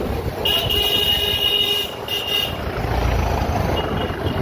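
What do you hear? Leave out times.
Motorcycles riding in a group, engines running with road and wind noise.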